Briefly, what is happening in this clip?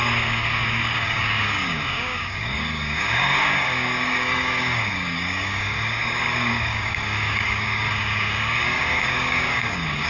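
Mini jet boat running under power on a small river: a steady engine drone over the rush of its jet wash and spray. The engine pitch dips and climbs back several times.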